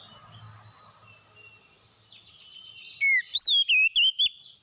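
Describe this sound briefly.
Oriental magpie-robin singing loud, clear whistled phrases.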